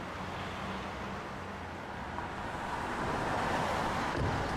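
City street traffic ambience: a steady hiss of passing cars that swells slightly after a couple of seconds, with a short knock near the end.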